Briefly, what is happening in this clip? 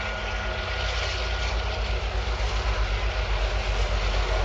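Ludmilla diesel locomotive approaching and passing with a freight train.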